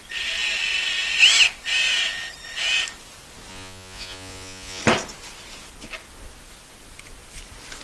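Cordless driver running in four short bursts, the motor whine rising and falling as it drives pocket-hole screws into a poplar face-frame joint. A single sharp knock follows about five seconds in, then faint handling clicks.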